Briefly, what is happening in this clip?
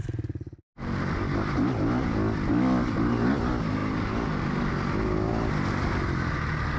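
Enduro motorcycle engine running under way, revving up and down repeatedly as it is ridden.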